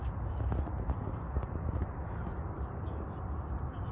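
Handling noise from a hand-held camera being moved about: irregular small clicks and rustles over a low, steady outdoor rumble.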